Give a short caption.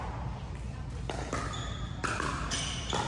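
Pickleball paddles striking the hollow plastic ball in a doubles rally: a series of sharp pocks, about six, some in quick pairs.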